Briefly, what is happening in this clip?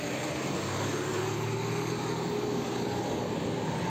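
Large buses' engines running close by as they crawl past in heavy traffic.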